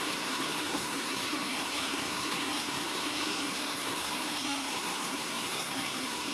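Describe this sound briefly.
Large band sawmill running steadily as its blade rips a slab lengthwise off a log: an even machine hum and hiss with a faint steady whine.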